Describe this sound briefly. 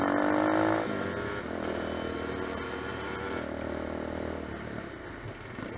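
Lifan 250 four-stroke pit bike engine revving hard under way.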